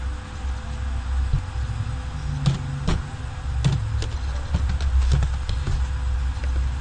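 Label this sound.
keyboard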